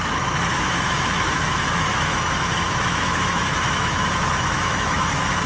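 An engine idling steadily, running at a constant speed with no change in pitch or level.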